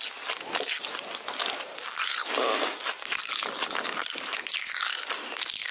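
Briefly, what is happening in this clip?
Close-miked eating of spiced orange cake.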